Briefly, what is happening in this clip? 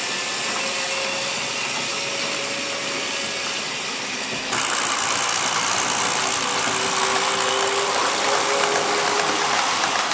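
TT-scale model trains running on the layout: a steady rolling hiss of wheels on track with a faint wavering motor whine.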